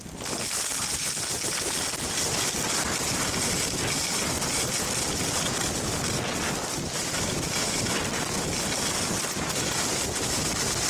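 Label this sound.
wind noise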